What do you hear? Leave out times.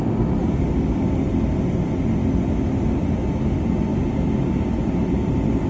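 Cabin noise of an Airbus A321neo climbing just after takeoff, heard inside the cabin beside the engine: a steady, dense rumble from its Pratt & Whitney PW1100G geared turbofans with a constant hum riding over it.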